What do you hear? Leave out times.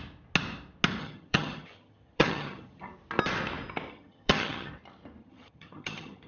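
Blacksmith's hand hammer striking hot steel on a swage block and anvil, in quick runs of blows with short pauses, many blows leaving a brief metallic ring. A short rush of noise comes before the first blows.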